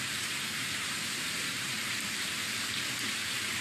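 Steady, even hiss of background noise under a pause in speech, with no distinct events.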